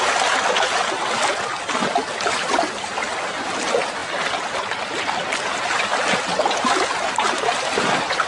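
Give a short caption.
Water gently trickling and lapping in small irregular splashes.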